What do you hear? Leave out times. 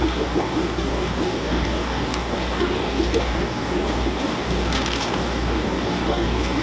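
Aquarium water bubbling and trickling over a steady low hum, as from the fish room's air pump and air-driven filters.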